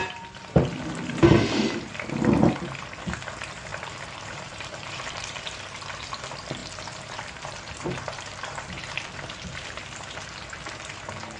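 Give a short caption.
Hake fish pieces deep-frying in hot vegetable oil in a non-stick pan: a steady crackling sizzle.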